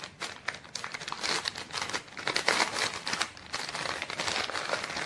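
Clear plastic packaging bag crinkling and crackling in the hands as it is opened and a pair of gloves is pulled out of it: a dense, continuous run of sharp crackles.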